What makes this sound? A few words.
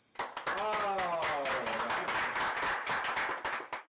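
applause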